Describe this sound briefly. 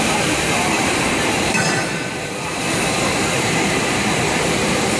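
Double-extruder air bubble film making machine running.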